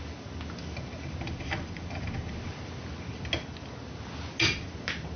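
A few light clicks and taps of hard plastic and metal parts as an AnkerMake M5 3D printer's hot-end heat sink is fitted onto the print head by hand. There are about four clicks, the sharpest about three-quarters of the way through.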